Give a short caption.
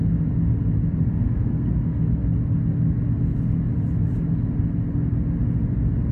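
Cabin noise of an Airbus A380 in its climb after takeoff: a steady, even drone of its Rolls-Royce Trent 900 turbofan engines, with a low hum heard through the cabin wall over the wing.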